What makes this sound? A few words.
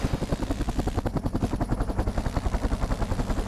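motorcycle engine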